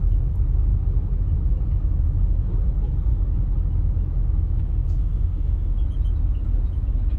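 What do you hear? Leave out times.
Steady low rumble of an intercity coach on the move, heard from a rear seat inside the cabin.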